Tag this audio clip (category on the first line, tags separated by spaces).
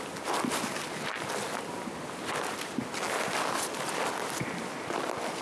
Soundscapes > Nature
dirt field-recording nature walking ambiance walk steps footsteps